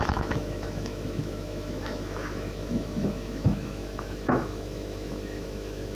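Steady low electrical hum of aquarium equipment, with a handful of short knocks and taps, the sharpest about four seconds in.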